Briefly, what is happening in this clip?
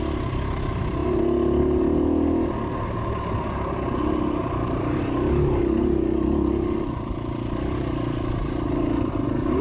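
2017 KTM 250 EXC-F dirt bike's four-stroke single-cylinder engine being ridden along a dirt trail, on and off the throttle.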